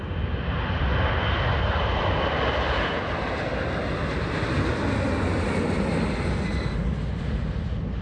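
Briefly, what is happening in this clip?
Boeing 747 Dreamlifter's four turbofan engines at takeoff power.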